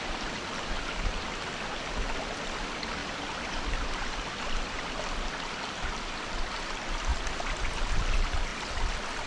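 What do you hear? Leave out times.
Shallow rocky creek babbling steadily over stones.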